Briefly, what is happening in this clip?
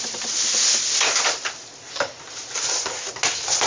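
Clear plastic bag and crinkled paper packing rustling and crinkling as a vacuum cleaner is lifted out of its cardboard box, with several sharper crackles.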